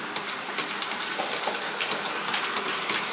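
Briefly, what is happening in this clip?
TT-scale model trains running on the layout track: a steady rattle of small wheels clicking over the rails with a motor whirr.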